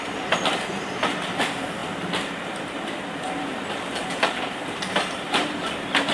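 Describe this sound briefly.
Railway passenger coaches rolling past at low speed, their wheels clicking over the rail joints in an irregular clickety-clack, often in pairs as each bogie crosses, over a steady rumble.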